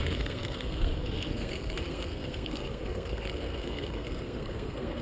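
Riding noise on a handlebar-mounted GoPro while cycling: a steady low rumble of wind on the microphone and tyres rolling on the path, with a few faint ticks.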